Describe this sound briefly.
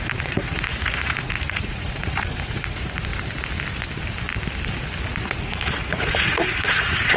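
Campfire crackling with sharp, irregular pops, over a light sizzle of onion, ginger and garlic frying in oil in a blued steel wilderness pan.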